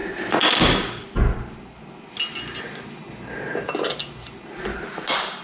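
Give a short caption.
Brake pads and their metal retaining clips clinking and clicking against the caliper bracket as the pads are clipped in, with several sharp metallic clicks.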